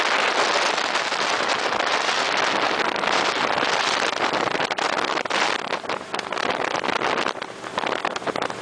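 23-foot Interceptor speedboat under way at speed: a loud, steady rush of wind over the microphone mixed with engine and hull-on-water noise, buffeting unevenly and dipping several times in the second half.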